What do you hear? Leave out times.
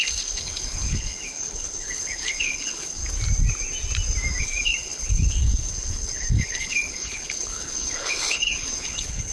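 Insects outdoors: a steady high-pitched drone.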